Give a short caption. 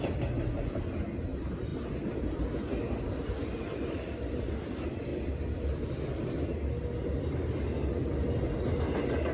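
Double-stack intermodal freight cars passing close at speed: a loud, continuous rumble of steel wheels on the rails, with the clickety-clack of wheelsets crossing rail joints.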